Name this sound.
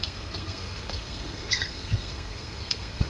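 field ambience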